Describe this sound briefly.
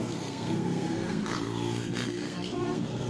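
Small motorcycle and scooter engines running and revving as a steady stream of bikes passes close by, their pitch rising and falling with each pass.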